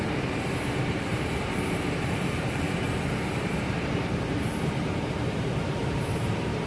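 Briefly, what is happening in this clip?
Tractor engine running steadily under load, heard from inside the cab as the front-end loader pushes through drifted snow.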